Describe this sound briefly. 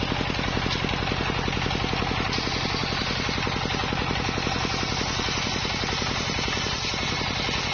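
Engine-driven homemade circular saw running with a fast, even pulsing while its blade rips lengthwise through a petung bamboo stem.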